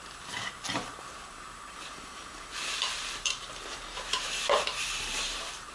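The cap and fittings of a liquid nitrogen dewar handled with cryogenic gloves: a few sharp clicks and knocks of plastic and metal, the loudest near the end, with a soft hiss in the second half.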